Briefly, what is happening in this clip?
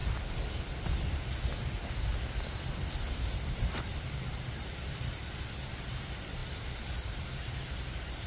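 Insects in the surrounding woods keeping up a steady, high, unbroken chorus, over a low rumble on the microphone and a few faint rustles.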